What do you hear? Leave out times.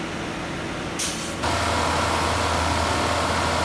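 Rail track tamping and lining machine at work, its engine and hydraulics making a steady mechanical drone. The noise jumps louder.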